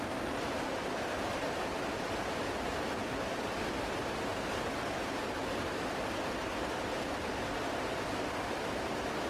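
Steady rushing noise inside a KC-130J tanker's cargo hold in flight with the rear ramp open: wind blended with the drone of its four turboprop engines.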